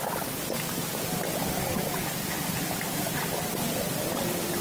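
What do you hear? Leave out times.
Small splashes and squelches of hands groping through shallow muddy water, a handful of short soft sounds, over a low steady hum.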